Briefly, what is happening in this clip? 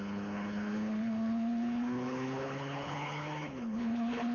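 Two-rotor 13B peripheral-port rotary engine of a Mazda RX-4 race car running hard at high revs, its pitch climbing and falling with the throttle and dropping sharply several times at gear changes and corners.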